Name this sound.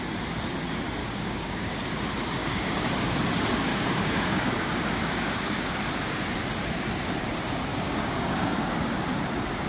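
ambient noise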